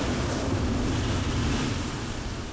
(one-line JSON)
{"title": "Whitby, UK - high tide ... two hours after ...", "date": "2018-12-27 09:40:00", "description": "high tide ... two hours after ... lavaliers clipped to sandwich box ...", "latitude": "54.49", "longitude": "-0.61", "altitude": "1", "timezone": "Europe/London"}